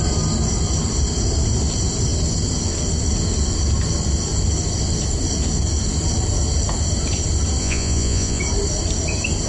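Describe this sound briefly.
Steady chorus of insects, a high pulsing trill that does not let up.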